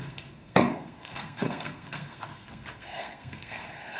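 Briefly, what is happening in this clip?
Kitchen knife cutting through a baked pide flatbread on a wooden cutting board.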